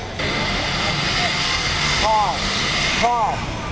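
Skis sliding down a water-ramp in-run, a steady hiss that starts about half a second in, grows louder past the middle and stops shortly before the end. Short shouts come over it twice.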